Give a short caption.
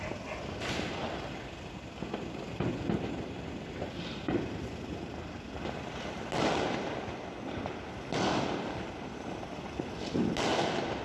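Fireworks going off across the city.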